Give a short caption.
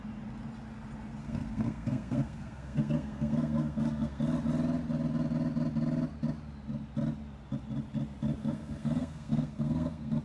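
Pickup truck engine running on the road.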